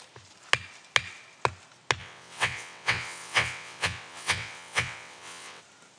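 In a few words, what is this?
hatchet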